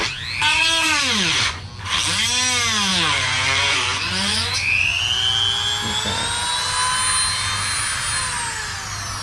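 Handheld rotary tool with a cut-off wheel, its small motor whining as it cuts a car door panel. The pitch rises and falls twice, climbs about four and a half seconds in to a steady high whine, and winds down near the end.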